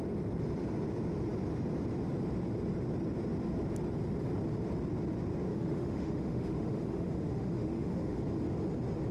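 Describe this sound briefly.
Steady, loud jet airliner cabin noise from a window seat beside the engine of an Airbus A220-300, its Pratt & Whitney PW1500G geared turbofans running at cruise-type power in flight. It is mostly a deep, even rumble with a faint steady whine above it.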